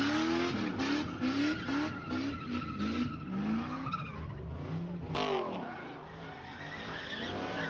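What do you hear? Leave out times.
Car engine revving hard, its pitch rising and falling over and over, with tires screeching as the car spins donuts.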